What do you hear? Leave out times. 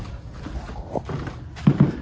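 Soft, uneven footsteps on carpet with camera-handling rumble.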